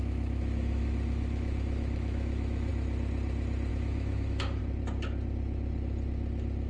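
Skid steer loader's engine idling steadily, with a few light clicks about four and a half seconds in.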